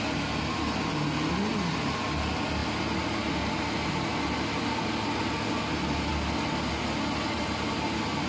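Oven running with a steady whirring hum from its fan.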